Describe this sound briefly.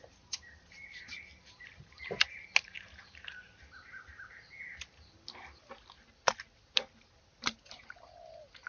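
Forest birds calling.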